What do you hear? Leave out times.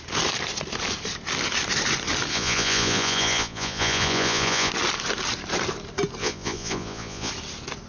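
Nylon stuff sacks rustling and crinkling, with light clicks and clinks from a camping cook pot being handled.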